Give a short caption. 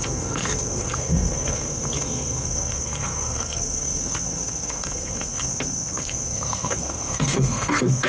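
Insects chirring in one steady, shrill, unbroken tone.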